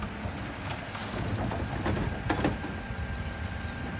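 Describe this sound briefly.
Dennis Elite 6 refuse truck running at the kerb while its Terberg OmniDEL bin lifter works.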